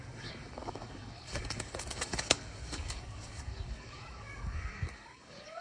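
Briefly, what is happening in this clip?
Outdoor birdsong around a pigeon loft.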